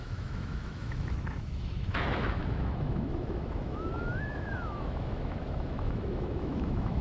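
Wind buffeting an action camera's microphone in paraglider flight, a steady low rumble, with a sudden brief rush of air about two seconds in. Around the middle a short whistle-like tone rises and falls once.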